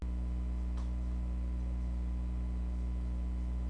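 Steady low electrical hum with its overtones, broken by a brief dropout near the start and a faint click about a second in.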